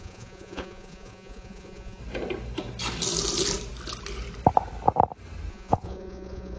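Water running from an old chrome cross-handle faucet into a porcelain sink basin, rising to a rush for about a second. A few short, sharp squeaks follow about five seconds in as the tap is worked, then a click.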